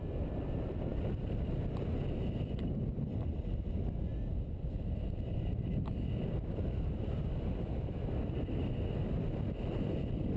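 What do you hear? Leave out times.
Airflow rushing over the camera microphone of a paraglider in flight.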